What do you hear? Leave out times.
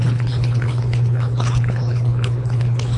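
A small dog licking and nibbling at another dog's head and ear up close, a run of quick wet mouth clicks, over a steady low hum.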